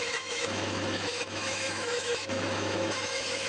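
An electric power tool working wood, starting abruptly about a third of half a second in and running loud and steady with a low hum under its hiss.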